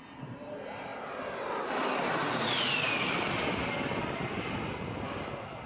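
A-10 Warthog's twin TF34 turbofan engines on a low flyby: the jet noise grows louder about one and a half seconds in, with a high whine that slides down in pitch as the aircraft passes, then eases off near the end.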